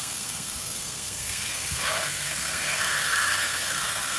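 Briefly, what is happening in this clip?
Garden hose spray nozzle shooting a steady jet of water onto mud-caked plastic toy trucks and the concrete floor: a continuous hiss with splashing.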